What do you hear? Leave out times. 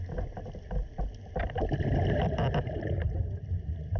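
A scuba diver breathing through a regulator, heard underwater.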